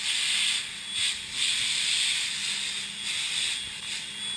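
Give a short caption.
High-pressure water jet from a pressure-washer lance hissing as it sprays a ship cooler's metal core. The hiss swells and dips as the jet sweeps across the surface, over a faint steady hum.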